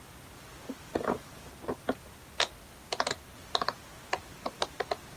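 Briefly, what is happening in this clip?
A hand-held plastic fidget toy being clicked and pressed close to the microphone.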